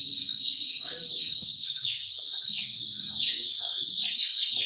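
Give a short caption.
Steady high-pitched chorus of crickets or similar insects.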